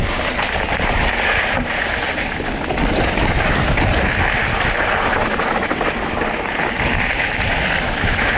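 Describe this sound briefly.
Mountain bike riding down a dirt and rock singletrack: tyres crunching over the trail surface, with wind buffeting the body-mounted camera's microphone.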